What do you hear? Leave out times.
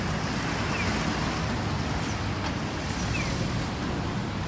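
Street traffic noise: a steady hiss of road noise, with passing vehicles swelling up and fading away a couple of times.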